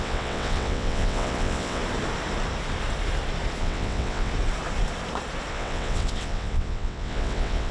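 Wind buffeting the microphone: a steady rushing noise with low rumbling gusts, and a few faint clicks in the second half.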